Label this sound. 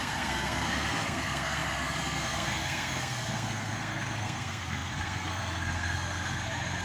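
truck engine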